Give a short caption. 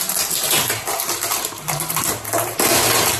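Cardboard pregnancy-test box being handled and opened by hand: rustling of the carton with a few sharp snaps of the flaps.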